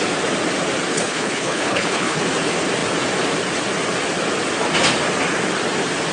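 Heavy thunderstorm rain pouring down steadily, driven by strong wind, with a few faint ticks about one, two and five seconds in.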